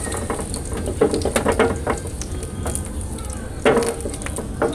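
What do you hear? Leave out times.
Diced carrots and potatoes sizzling in hot oil in a frying pan while a spatula scoops them out, scraping and knocking against the pan. The sizzle dies away as the pan empties.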